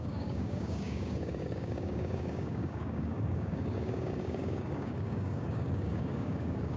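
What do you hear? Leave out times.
Steady wind buffeting the microphone over the running and road noise of a vehicle travelling along a road.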